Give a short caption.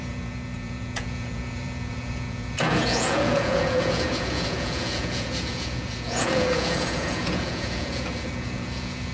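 Drill press drilling a tap-size hole for an 8-32 thread in a metal ring.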